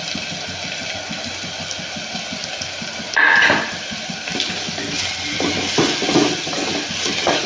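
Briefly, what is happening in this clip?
Chopped onions frying in oil in a clay pot, a steady sizzle, while a spatula stirs and scrapes against the pot.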